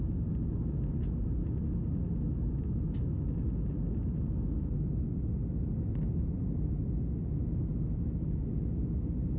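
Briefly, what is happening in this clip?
Steady low rumble of a moving vehicle, with a few faint ticks over it.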